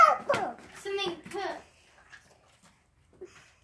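A child's voice talking for about two seconds, then quiet with a few faint small clicks.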